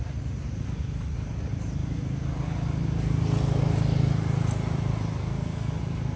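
Low, steady motor-vehicle engine rumble that swells louder in the middle, as if the vehicle passes, then settles back.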